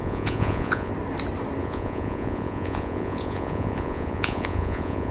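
Close-up chewing of a mouthful of rice, with scattered soft wet mouth clicks and smacks.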